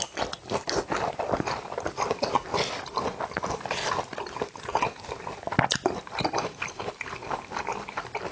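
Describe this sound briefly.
Close-miked chewing and biting of jackfruit: a dense, unbroken run of small mouth clicks and smacks.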